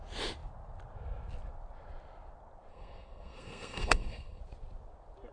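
A 4-iron striking a golf ball once, a single crisp click about three and a half seconds in, on a low running iron shot struck cleanly ("struck that so good").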